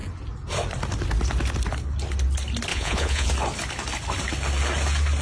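A chocolate Labrador puppy's paws splashing and slapping rapidly through a shallow puddle on asphalt as it runs, a quick patter of wet impacts that starts about half a second in and dies down near the end, over a low rumble.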